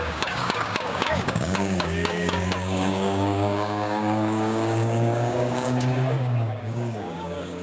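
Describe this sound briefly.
Rally car engine approaching under load.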